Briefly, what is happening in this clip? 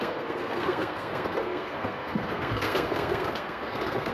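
Racing pigeons cooing in the loft, over a steady hiss of rain.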